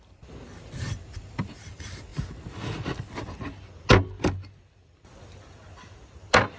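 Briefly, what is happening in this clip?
Cleaver chopping through lamb rib bones into a wooden cutting board.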